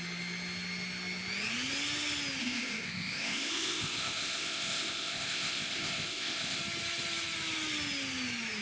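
Electric motor spinning under a TRIAC dimmer, its speed set by the potentiometer being turned. The whine climbs about one and a half seconds in, dips briefly, holds higher and steady, then winds down near the end.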